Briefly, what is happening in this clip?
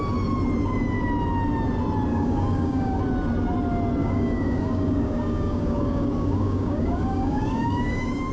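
Fire engine siren sounding en route.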